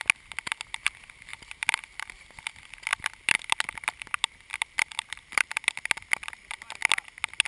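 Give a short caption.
Heavy rain, with raindrops striking the camera housing as a dense, irregular patter of sharp taps over a steady hiss.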